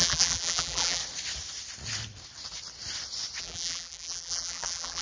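Dry fallen leaves crunching and rustling underfoot as dogs move across the leaf litter, a dense, irregular crackle of small ticks.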